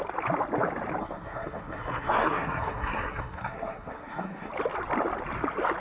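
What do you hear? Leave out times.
Kayak paddle strokes splashing through choppy sea water, with wind rumbling on the microphone.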